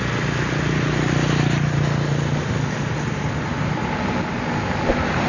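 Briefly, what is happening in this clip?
Road traffic: a Mitsubishi truck carrying a combine harvester driving away.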